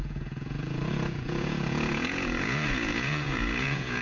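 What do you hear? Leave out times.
Honda CRF450R's four-stroke single-cylinder engine revving up and down under load as the dirt bike climbs a loose gravel hill, heard from the rider's helmet.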